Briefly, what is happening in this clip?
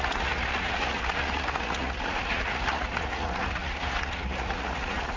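Mountain bike rolling along a gravel track: steady wind rumble on the microphone and tyre noise, with many small clicks and rattles from stones and the bike.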